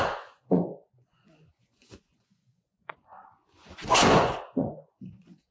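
Two Tour Edge C521 driver shots: each a sharp crack of the clubface striking the golf ball, followed about a second later by a duller thud as the ball hits the simulator's impact screen.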